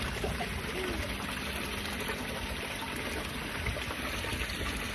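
Steady outdoor background noise: an even hiss that stays at one level throughout.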